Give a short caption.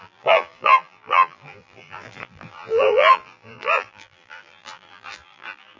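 Dog barking at a cobra.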